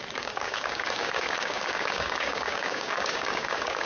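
Audience applauding: many hands clapping in a dense, even patter that starts suddenly.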